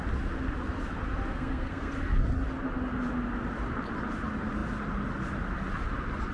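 City street traffic noise, with a car engine passing in the first few seconds.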